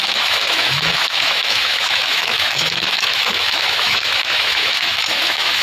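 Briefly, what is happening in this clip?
Light rain pattering steadily as a fine crackling hiss, with small scratches and clicks from a knife digging in the earth around a buried clay jar.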